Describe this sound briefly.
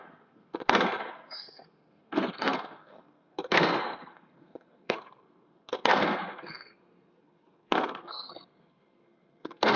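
Squash ball struck back and forth in a long rally.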